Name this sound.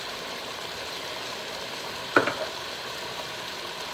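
frying chicken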